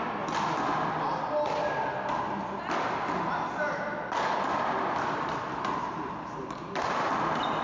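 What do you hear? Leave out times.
Big-ball paddleball rally.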